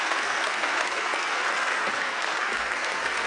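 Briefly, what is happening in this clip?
Concert audience applauding steadily, a dense, even clapping from a full hall.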